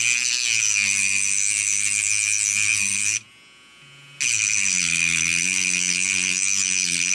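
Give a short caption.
Mini Dremel precision rotary tool grinding through the thin metal shield on a phone motherboard in repeated stop-start passes: a high, hissing grind over the small motor's hum, whose pitch wavers as the bit bites.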